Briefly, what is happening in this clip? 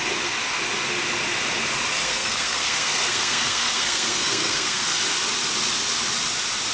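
Steady hissing train running noise with a faint high whine, swelling and easing slowly.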